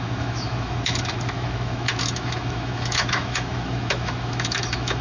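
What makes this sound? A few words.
hand tools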